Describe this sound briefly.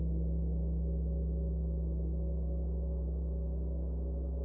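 36-inch Sun Gong ringing with a deep low hum and many steady overtones, slowly fading.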